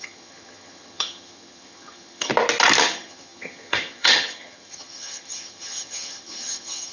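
Close handling sounds of a small syringe and clothing as a self-injection is prepared: sharp clicks and taps, a loud short rustle about two and a half seconds in, then soft brushing sounds.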